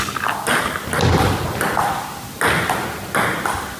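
Table tennis rally: the ball clicking off the bats and the table in a quick back-and-forth, about half a dozen sharp pings with a short hall echo, one heavier knock about a second in.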